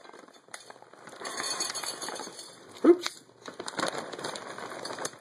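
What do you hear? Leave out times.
Dry cat kibble pouring out of a bag and clinking onto a ceramic plate, in several rattling spurts.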